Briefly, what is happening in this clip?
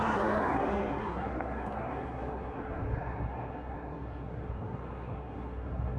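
Heavy diesel truck engine pulling fully loaded up a steep grade, a steady drone that slowly grows louder.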